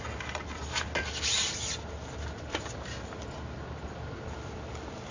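Fishing pole being handled: a few light clicks and knocks and a short rustle in the first half, over a low steady background rumble.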